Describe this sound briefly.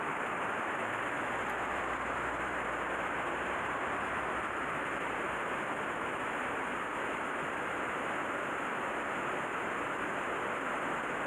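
Steady rush of water spilling through a concrete weir into a small channel.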